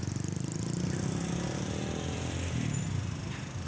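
A small motorcycle engine running close by, a low rumble with a fast pulse. Near the end a horn sounds briefly.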